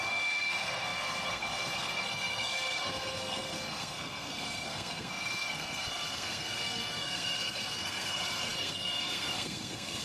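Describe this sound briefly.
The four D-18T turbofan engines of an Antonov An-124-100 whining steadily as the freighter taxis past.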